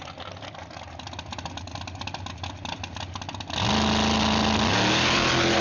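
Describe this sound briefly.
Drag racing cars' engines at full throttle, launching and accelerating hard down the strip on test passes, each run rising steadily in pitch. The runs are broken by abrupt cuts to quieter, choppy idling.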